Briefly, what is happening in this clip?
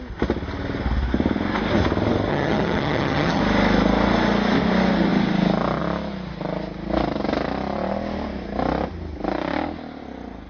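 KTM enduro dirt bike engine revving hard and unevenly under load while climbing a steep rocky trail.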